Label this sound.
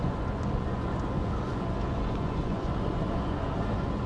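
background noise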